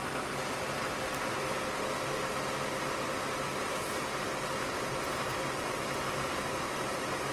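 Citroën car driving at a steady pace, heard from inside the cabin: an even rumble of engine and tyre noise with a steady hum.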